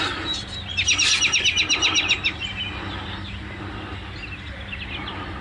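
A songbird singing a rapid, high trill of about ten notes a second for about a second and a half, starting about half a second in, followed by a shorter, fainter trill.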